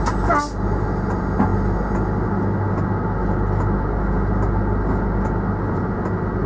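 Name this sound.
train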